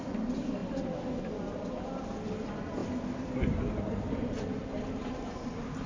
Rouen, France - Rouen cathedral
Indide the Rouen cathedral, with a group of tourists.
July 2016